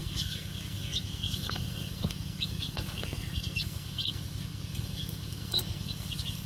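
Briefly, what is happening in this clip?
Young chicks peeping: many short, high calls in quick succession, with scattered sharp clicks and a steady low hum underneath.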